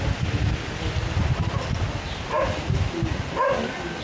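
A dog barks twice, two short barks about a second apart near the end, over a low rumble of wind buffeting the microphone.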